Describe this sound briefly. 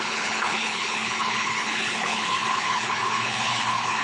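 Electric heat gun blowing steadily while heat-shrinking window tint film onto the glass.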